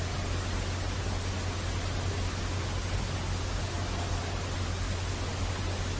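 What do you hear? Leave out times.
Steady hiss with a strong low hum.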